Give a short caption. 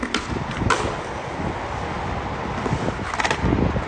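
Skateboard wheels rolling on smooth concrete, broken by several sharp clacks of the board popping and landing tricks.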